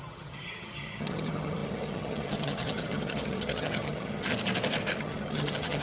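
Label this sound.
knife chopping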